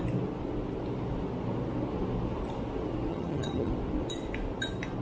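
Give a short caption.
Metal spoons clinking and scraping against small glass bowls of ice cream.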